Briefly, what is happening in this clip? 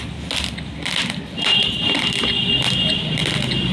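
Dry raw basmati rice grains clicking and crunching as they are handled.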